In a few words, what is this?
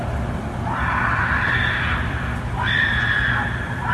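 animal scream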